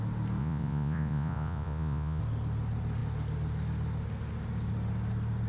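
A car engine running steadily at low revs, a deep, even sound that shifts slightly near the end.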